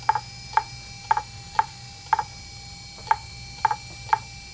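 2.5-inch Fujitsu MHK2048AT laptop hard drive clicking over and over, about two clicks a second with some doubled, over the steady hum of its spinning platters. This is the repeated head clicking typical of a failing drive.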